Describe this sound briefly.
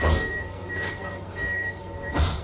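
Tram at a stop with its sliding doors open: a steady electrical hum.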